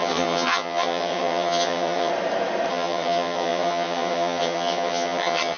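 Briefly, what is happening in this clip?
Small metallic clicks and light rattles of nuts and washers being unscrewed from the potentiometer and switch shafts on a DJ controller's metal top panel.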